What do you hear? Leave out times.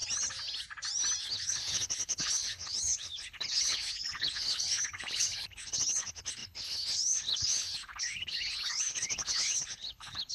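Bird-trapping lure recording of many small songbirds chirping and twittering at once: a busy, unbroken chorus of high, quick rising and falling notes.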